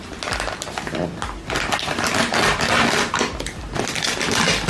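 Shipping packaging being handled and torn open: irregular crinkling and crackling with scattered clicks.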